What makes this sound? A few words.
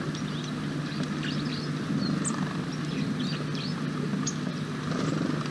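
squirrel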